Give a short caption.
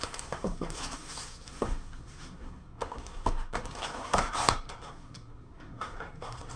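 Foil trading-card pack wrappers crinkling and tearing open, with the cardboard card box being handled, in short irregular rustles.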